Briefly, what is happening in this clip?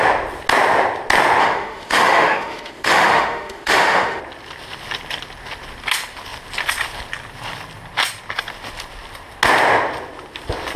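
Gunshots fired one at a time at an uneven pace, each a sharp crack with a short echo.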